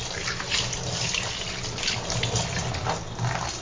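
Ragi-flour and spinach pakodi deep-frying in a kadai of hot oil: the oil sizzling steadily with frequent sharp crackles.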